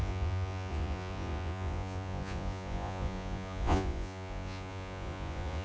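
A low steady rumble with one sharp click or knock about four seconds in, and a couple of fainter ticks.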